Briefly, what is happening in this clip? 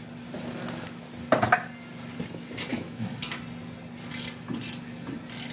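Scattered metallic clinks and taps of hand tools being handled at a brake caliper.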